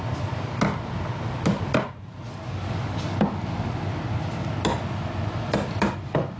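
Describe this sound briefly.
Claw hammer tapping finishing nails into a wooden beaver-stretching board to tack a pelt down: about nine short, sharp taps at uneven intervals, over a steady low hum.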